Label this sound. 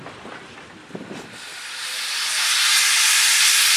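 steam locomotive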